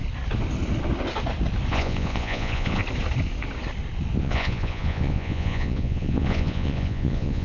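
Wind buffeting the microphone of a camera on a mountain bike riding down a dirt trail, a steady low rumble, with tyre noise and a few sharp knocks and rattles from the bike over bumps.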